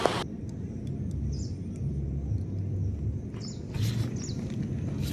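Birds chirping in several short calls over a low, steady outdoor rumble, with a few faint clicks.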